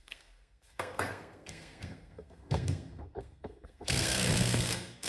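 Several loud bursts from a workshop power tool, with knocks between them; the longest burst lasts about a second near the end.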